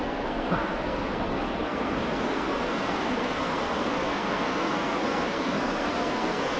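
Steady rush of fast-flowing water, an even hiss-like roar with no breaks.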